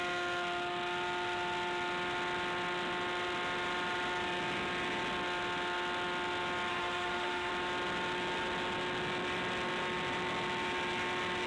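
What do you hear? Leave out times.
Model airplane's motor and propeller running steadily at high throttle, heard close up from on board as a loud, steady whine.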